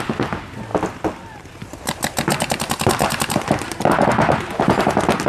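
Paintball markers firing during a point: scattered single shots at first, then fast strings of shots from about one and a half seconds in, roughly a dozen a second.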